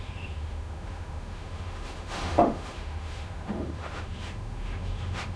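Knocks from the wooden shelf plank being handled: one sharp knock about two and a half seconds in and a fainter one a second later, with a few light clicks over a low steady hum.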